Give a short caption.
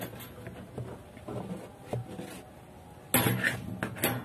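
Narrow strips of thin steel bandsaw blade clattering as they are picked up and handled, in two short bursts.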